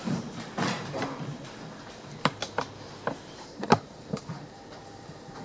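A handful of sharp, separate knocks and clicks about midway, after some rustling at the start, against quiet room tone.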